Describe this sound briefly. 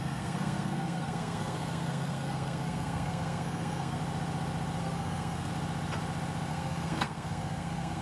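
Komatsu D155AX-6 crawler dozer's diesel engine running.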